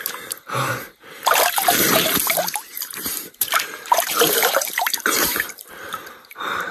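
Water scooped by hand from a shallow creek and drunk from the cupped palm, splashing and dripping back into the stream, with gasping breaths between handfuls. The sounds come in several separate bursts.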